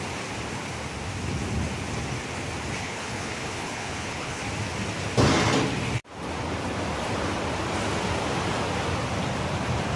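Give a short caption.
Heavy downpour: a steady hiss of rain falling on roofs, paving and trees.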